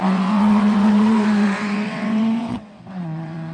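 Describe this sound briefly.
Volvo rally car's tuned 16-valve engine revving hard under full acceleration.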